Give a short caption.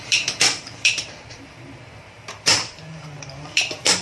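Irregular clicks, taps and knocks of a circuit board, solder wire and a soldering iron being handled and set against a hard workbench.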